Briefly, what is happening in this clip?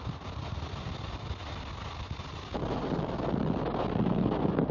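A steady rushing, rumbling noise with no speech.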